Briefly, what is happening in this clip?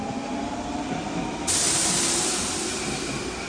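Nagoya Municipal Subway 5050 series train pulling away and accelerating, its GTO VVVF inverter and traction motors whining in several tones that rise slowly in pitch.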